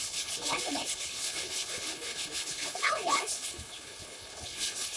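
Plastic bags and wrapping rustling and crinkling in quick, scratchy strokes as packed items are handled and lifted out of a cardboard box.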